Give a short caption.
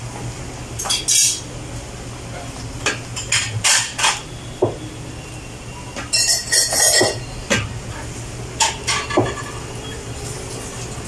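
Wooden spoon stirring soup in a stainless steel pot, knocking and scraping against the pot with scattered clinks, over a steady low hum.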